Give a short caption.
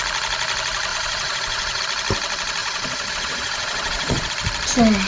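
Euler disk, a heavy metal disc, rolling and spinning on its curved mirrored base: a steady whirring rattle that slowly fades, with a few faint knocks.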